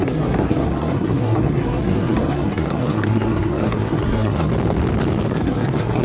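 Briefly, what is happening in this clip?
Boat's outboard motor running steadily at speed, a constant drone under heavy wind rush on the microphone.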